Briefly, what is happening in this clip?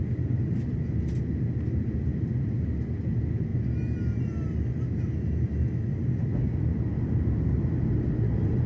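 Steady cabin roar of an Airbus A330-900neo on approach, from its Rolls-Royce Trent 7000 engines and the airflow past the fuselage, heard at a window seat by the wing. A faint high steady whine sits over the roar.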